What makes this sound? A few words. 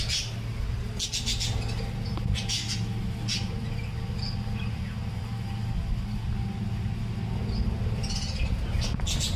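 budgerigar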